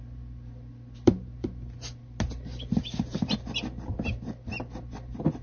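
A newly hatched chick struggling free of its eggshell on a plastic incubator tray: one sharp knock about a second in, then a run of scratchy clicks and taps with faint, short, high peeps, over a steady low hum.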